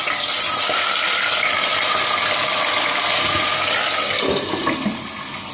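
Aar fish pieces frying in hot mustard oil in a kadhai under a glass lid: a steady, loud sizzle that dies down about four and a half seconds in, with a couple of clicks from the lid.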